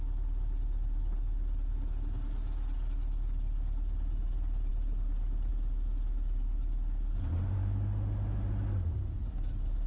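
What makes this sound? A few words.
boat engine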